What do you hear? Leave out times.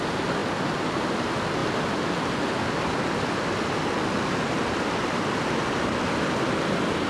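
Small waterfall cascading over boulders in a forest stream: a loud, steady rush of falling and churning white water.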